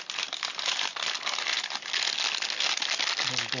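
Bread wrapper crinkling as the bread is handled, a dense, continuous run of fine crackles, with a short hum of voice near the end.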